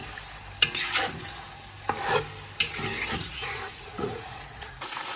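Chicken pieces sizzling as they fry in oil in a nonstick pot, stirred with a wooden spoon that scrapes and knocks against the pan several times.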